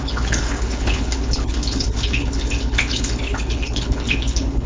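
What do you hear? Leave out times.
Egg rolls shallow-frying in hot oil in a frying pan: a steady sizzle full of irregular crackling pops.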